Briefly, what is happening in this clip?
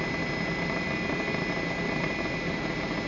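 Steady engine and rotor noise of a news helicopter, heard from on board, with a high steady whine over a dense low rumble.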